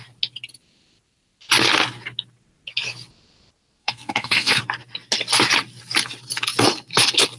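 Sheets of paper being handled and rustled close to the microphone, in irregular short noisy bursts that come thicker from about four seconds in.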